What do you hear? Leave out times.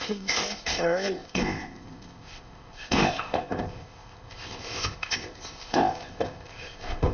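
Irregular knocks and clinks of broken concrete block pieces being pulled out of a wall opening and dropped.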